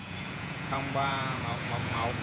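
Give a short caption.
A man speaking in short phrases, with pauses between them, over a steady low hum of road traffic.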